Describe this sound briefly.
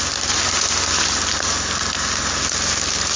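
Ferns and undergrowth rustling and crackling as people push through them on foot.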